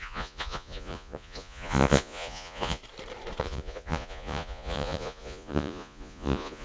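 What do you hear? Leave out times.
Close-miked biting and chewing of hard frozen ice made with basil seeds: dense, irregular crunching and crackling as pieces are bitten off and ground between the teeth.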